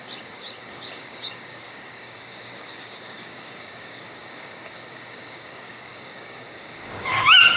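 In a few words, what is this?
pencil sharpener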